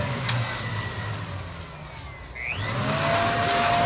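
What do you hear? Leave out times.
Toro Ultra electric leaf blower vac running in vacuum mode, its motor and impeller giving a steady high whine.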